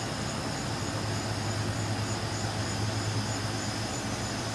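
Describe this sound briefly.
Insects chirping in a fast, even, high-pitched pulse, over a steady low hum.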